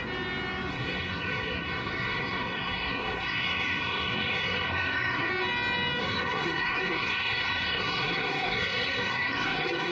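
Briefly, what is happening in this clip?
Fire engine's two-tone siren alternating steadily between a high and a low note, growing louder as the truck approaches.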